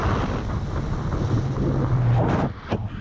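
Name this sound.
wind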